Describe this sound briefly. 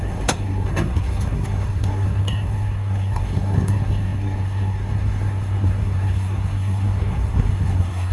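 Vintage flatfender Jeep engine running steadily, driving over a trail.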